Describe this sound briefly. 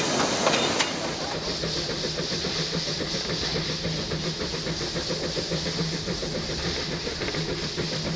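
Narrow-gauge steam locomotive and its train running.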